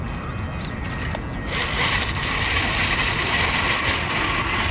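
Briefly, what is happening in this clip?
Electric motor and gearbox of an HC-801 RC stunt motorcycle whirring as the toy drives, swelling and easing in stretches as it speeds up and slows down, with a few sharp clicks.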